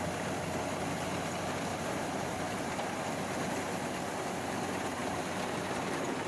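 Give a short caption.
Kubota DC93 rice combine harvester cutting and threshing standing rice, its diesel engine and threshing machinery running under load in a loud, steady drone.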